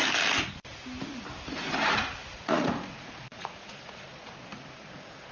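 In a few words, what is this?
power drill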